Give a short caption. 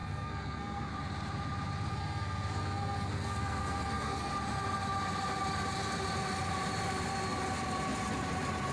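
A pair of GE AC44CW diesel-electric locomotives approaching at the head of a freight train, their engines growing steadily louder as they near, with a steady whine over a low rumble.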